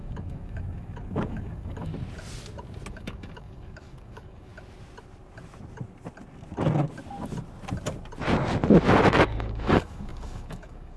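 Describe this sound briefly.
Inside a car at low speed.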